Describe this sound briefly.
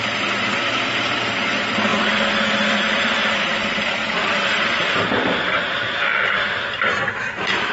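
Industrial lockstitch sewing machine stitching a top stitch.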